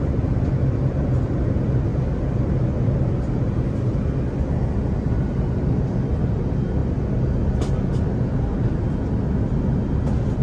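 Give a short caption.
Steady rumble and rush of an Airbus A380 cabin in cruise flight, heard from inside the upper deck. A few faint clicks sound now and then.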